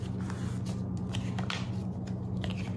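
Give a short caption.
Plastic binder sleeve and folded paper card list rustling and crinkling as the sheet is slid out of the pocket and unfolded: a scattering of soft crackles.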